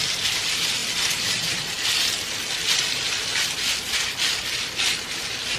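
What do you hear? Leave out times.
Hands squeezing and rubbing wet, dye-soaked hair: an irregular, wet rustling with many small crackles as the thick plant-based dye is worked through the strands.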